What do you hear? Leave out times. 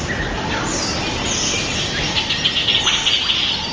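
Birds and insects.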